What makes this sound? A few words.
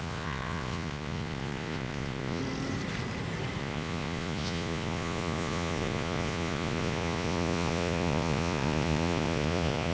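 traffic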